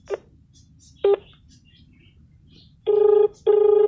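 Smartphone on loudspeaker placing a call: two short beeps, then near the end the ringback tone's double ring, two tones about half a second each with a short gap between.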